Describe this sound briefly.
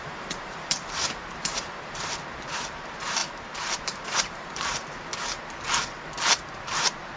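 Raw wool being hand-carded.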